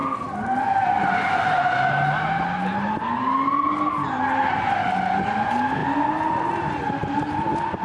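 Drifting car's tyres squealing without a break, the squeal wavering in pitch as the car slides. Under it the engine revs rise and fall as the driver works the throttle through the slide.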